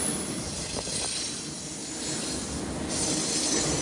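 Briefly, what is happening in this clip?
A double-stack intermodal container freight train passing close by: a steady loud rumble and clatter of steel wheels on the rails. A high, thin wheel squeal comes and goes.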